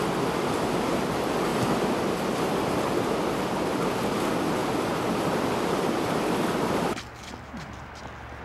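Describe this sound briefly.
Rushing stream running over rocks.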